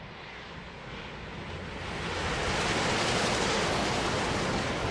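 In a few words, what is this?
high-speed train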